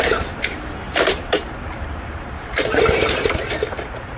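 Craftsman gas push mower running steadily while cutting tall grass, with a few sharp knocks about a second in and again near three seconds.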